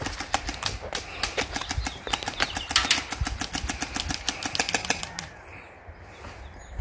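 Airsoft guns firing: a rapid run of sharp, dry clicks, several a second, that stops about five seconds in, followed by a single sharp knock near the end.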